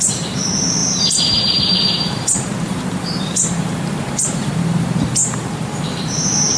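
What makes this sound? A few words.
songbird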